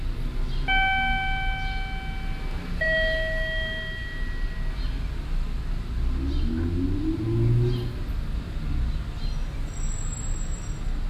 yokohama, city office, entrance bell
At the entrance of the Yokohama, City Naka Ward Office. A kind of door bell sounding as people enter or leave the building.
international city scapes - social ambiences and topographic field recordings